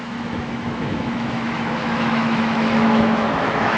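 Motor engine running with a steady hum, its noise building to a peak about three seconds in and then easing off.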